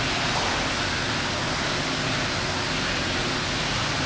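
Steady, even rushing noise, like running water, with a faint low hum underneath and no distinct events.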